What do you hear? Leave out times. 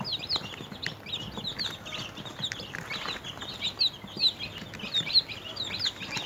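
A brood of newly hatched chicks peeping non-stop, many short high peeps overlapping, with a few louder ones standing out now and then.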